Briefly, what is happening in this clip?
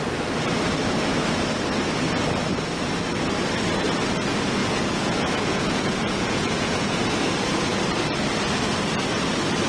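Class 18E electric locomotive standing, its cooling blowers running with a steady, loud rushing noise.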